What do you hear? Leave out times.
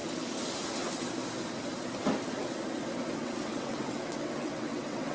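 Steady hiss and hum of a commercial kitchen where egg whites are cooking on a flat-top griddle, with three sharp clacks spread through it as things are handled.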